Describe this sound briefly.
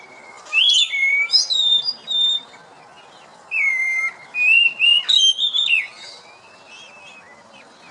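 A thrush singing.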